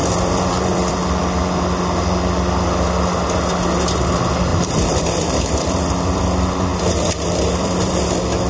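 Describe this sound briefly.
Mowrator S1 battery-electric remote-controlled lawn mower running through long grass, a steady motor hum under the noise of the grass being cut.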